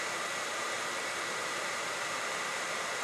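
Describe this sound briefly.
Hair dryer running steadily: an even rush of blown air with a steady high whine from the motor, unchanging throughout.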